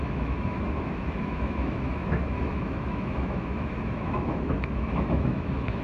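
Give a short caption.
Inside a Tobu limited express Kegon train running at speed: a steady rumble of wheels and running gear.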